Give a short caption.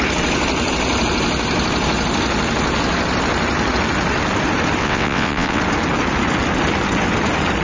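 Boat engine running steadily, a loud continuous drone with a constant pitch.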